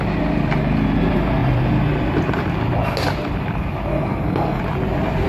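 A few light clicks of a metal slotted spatula against an aluminium pot and a plastic tub as boiled chicken feet are lifted out of the water, the sharpest about three seconds in, over a steady low rumble.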